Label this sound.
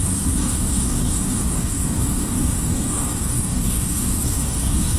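insects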